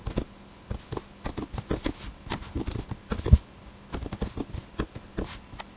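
Typing on a computer keyboard: a run of quick, irregular key clicks, faint, with a short pause a little past halfway through.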